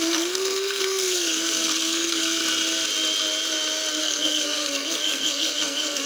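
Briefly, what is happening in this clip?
Small electric blade coffee grinder whirring as it grinds pumpkin seeds into powder.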